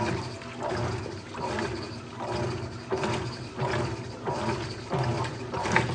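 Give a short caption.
GE top-loading washing machine agitating a load in water: the agitator churns the water in rhythmic sloshing surges over a steady motor hum.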